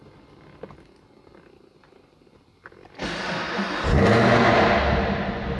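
A 2019 Chevrolet Camaro ZL1's supercharged 6.2-litre V8 starting, heard inside the cabin: after a few faint clicks, the starter engages about three seconds in and the engine starts right up within a second. It flares up loudly, then drops back to a steady idle.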